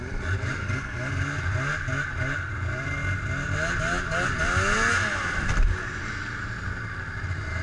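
2002 Arctic Cat ZL snowmobile's two-stroke engine running under throttle, its pitch rising for a couple of seconds and then dropping. A single loud thump about five and a half seconds in, the sled landing from a small jump.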